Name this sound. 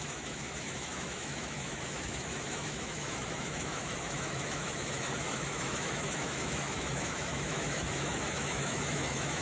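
rain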